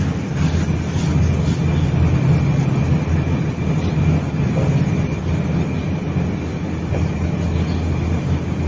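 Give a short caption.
Hands crushing and crumbling damp sand-and-cement balls: a continuous low, gritty rumble of grinding grit, with a few sharper crunches and crackles from time to time.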